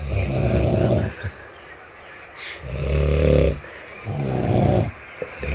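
People snoring in their sleep: three long snores of about a second each, with another starting near the end.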